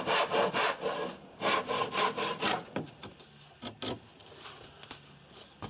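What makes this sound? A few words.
handsaw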